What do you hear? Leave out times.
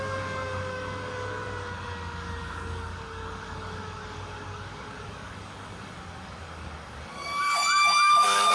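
A fire truck's siren fades and falls in pitch as the truck drives away.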